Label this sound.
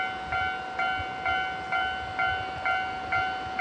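crossing bell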